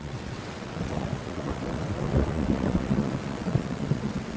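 Steady rain with a roll of thunder that builds about half a second in, rumbles loudest in the middle and fades back into the rain near the end.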